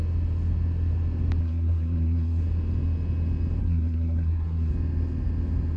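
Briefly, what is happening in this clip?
Steady low rumble of a car driving, heard from inside the cabin: engine and road noise at an even pace.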